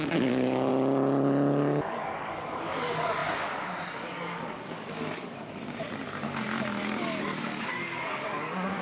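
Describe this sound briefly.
Rally cars on a tarmac special stage, passing one after another at full throttle.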